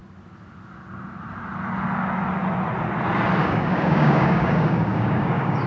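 A car driving past: tyre and engine noise swells over about three seconds, peaks a little past the middle, then begins to fade.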